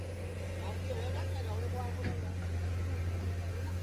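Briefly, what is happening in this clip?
Indistinct voices over a steady low rumble.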